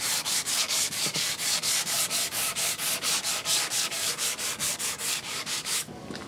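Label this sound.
sanding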